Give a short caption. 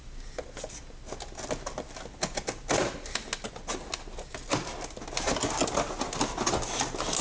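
Cardboard toy box being handled and turned over on a table by hand.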